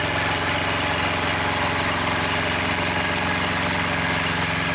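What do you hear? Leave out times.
Yanmar YM2700 small tractor's diesel engine running steadily under load as it hauls a trailer loaded with sacks of rice.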